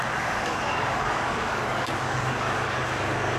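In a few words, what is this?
engine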